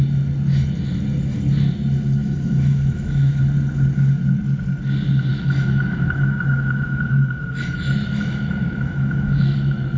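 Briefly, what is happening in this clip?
Sound-design drone.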